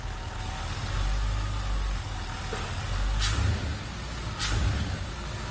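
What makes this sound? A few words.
car engine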